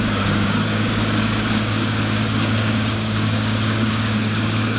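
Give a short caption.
Bass boat's outboard motor running steadily at low speed.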